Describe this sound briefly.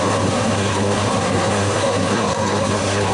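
A few light clicks.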